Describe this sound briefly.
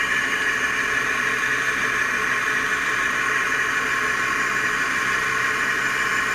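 Simulated diesel locomotive engine sound from the DCC sound decoder of an HO-scale GP-38 model, played through a small test speaker that the builder calls not too good.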